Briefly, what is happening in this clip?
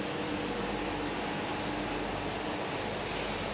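Small soybean oil mill machinery running steadily: a constant mechanical noise with a steady hum under it.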